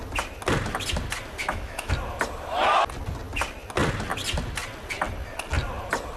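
Table tennis rally: sharp clicks of the ball struck by the bats and bouncing on the table, a few per second at an uneven pace. A short burst of noise comes about three seconds in.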